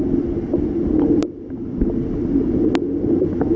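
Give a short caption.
Muffled underwater sound picked up by a submerged camera.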